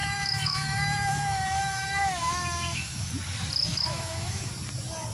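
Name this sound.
rooster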